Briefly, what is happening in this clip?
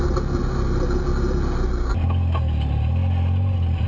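ATV engine running under throttle across sand, its pitch rising and falling.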